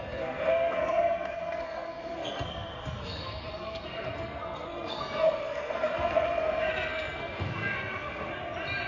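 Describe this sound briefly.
Ball bouncing on a hardwood basketball court during live play, among shouting and chatter from players, benches and spectators, echoing in a large gymnasium.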